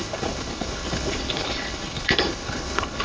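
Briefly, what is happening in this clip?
Handling noise.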